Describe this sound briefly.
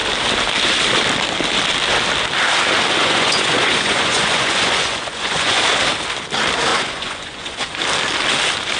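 Rustling and crinkling of a portable toilet tent's fabric being unpacked and set up by hand.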